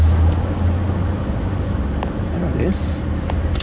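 Small clicks of a plastic retaining clip being worked onto the coolant drain plug of a Toyota hybrid's engine water pump, the sharpest click near the end as it seats, over a low steady hum.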